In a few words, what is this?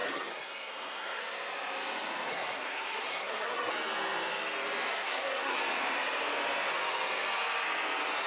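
wind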